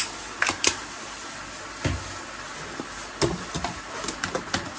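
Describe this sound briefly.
Handling noises of a plastic personal blender cup and kitchenware.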